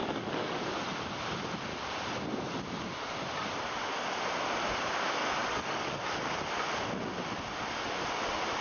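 Strong storm wind blowing hard and buffeting the microphone, mixed with surf breaking on the harbor shore, as a steady dense rush.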